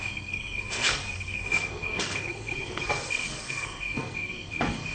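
Crickets chirping steadily at a low level, with a few faint soft knocks now and then.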